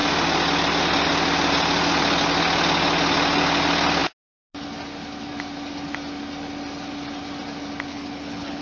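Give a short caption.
Scania P400 fire engine's diesel engine idling with a steady hum.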